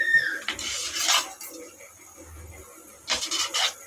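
Kitchen knife slicing through a block of paneer and scraping against the ceramic plate beneath it, in short strokes about a second in and again about three seconds in. There is a brief squeak at the start.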